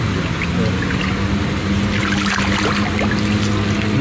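Hooked fish splashing at the water's surface as it is reeled in to the bank, the splashes coming about one and a half to two and a half seconds in, over a steady low hum.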